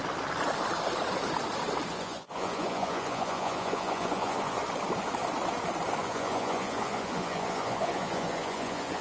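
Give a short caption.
Shallow rocky stream rushing and splashing over boulders and small cascades, close to the microphone.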